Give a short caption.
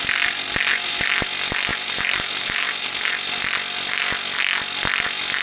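Mittler Brothers pneumatic planishing hammer running steadily at low pressure as a small high-crown sheet-metal piece is smoothed under a flat 1.5-inch crown die.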